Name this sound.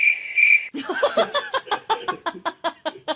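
cricket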